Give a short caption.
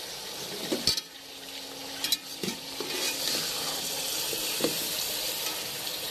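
Chicken pieces sizzling in hot oil in an aluminium pot, with a metal spatula scraping and clicking against the pot as they are stirred.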